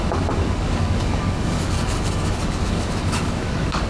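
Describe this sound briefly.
Pink lemonade drink-mix powder poured and shaken from a plastic canister into a plastic bowl.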